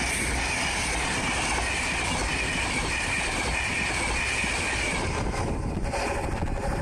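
Train passing close by on the main line: a loud, dense rush of wheels on rails with a high whine that slowly falls in pitch. The noise thins out about five seconds in as the train clears.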